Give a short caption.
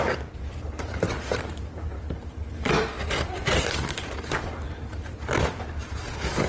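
A blade slicing through the packing tape along the top seam of a cardboard box.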